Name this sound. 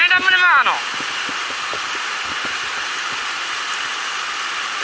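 river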